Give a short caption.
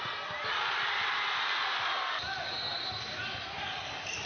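Live game sound in a gym: a basketball dribbled on a hardwood court over crowd chatter and noise.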